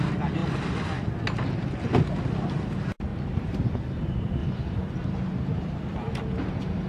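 Steady outdoor background noise: a low rumble with indistinct voices and a few light knocks, cutting out for an instant about three seconds in.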